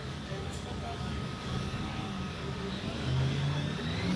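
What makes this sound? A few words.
bus engine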